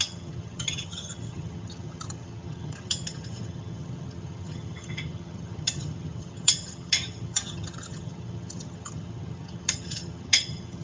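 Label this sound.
cutlery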